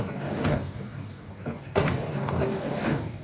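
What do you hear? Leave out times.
Wood chipper breaking up wood.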